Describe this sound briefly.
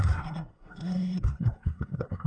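Underwater sound of a diver's breathing.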